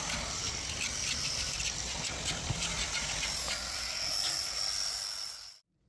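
A metal blade scraping flaking old paint off the bars of an iron gate: a rough, hissy scratching with many small clicks. It cuts off suddenly about five and a half seconds in.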